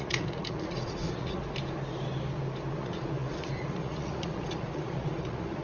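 Hands handling a small scale model aircraft: scattered light clicks and taps, the sharpest a little under half a second in, over a steady low hum.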